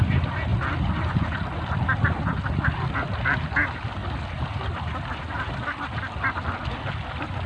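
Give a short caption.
A flock of itik, Philippine native ducks, quacking.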